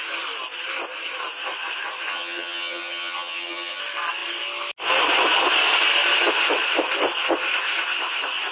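Power sander's spinning sanding disc rubbing on a wooden knife handle, giving a steady abrasive hiss. It cuts out for an instant about four and a half seconds in and comes back louder, with a few short rasps near the end.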